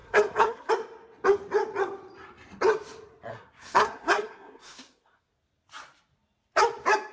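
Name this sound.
dog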